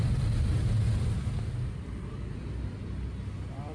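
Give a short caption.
Street background.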